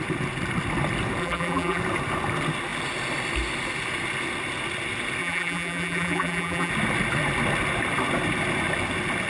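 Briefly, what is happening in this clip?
Underwater ambience over a coral reef, picked up by a camera underwater: a steady hiss with dense fine crackling throughout.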